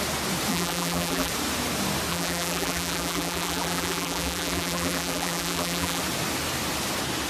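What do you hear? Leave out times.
Steady rushing of water, an even hiss across the whole range that never breaks.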